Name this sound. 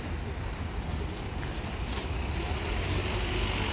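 bus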